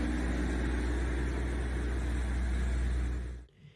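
Heavy truck towing a lowboy trailer past, with a steady low engine rumble and road noise that cuts off suddenly shortly before the end.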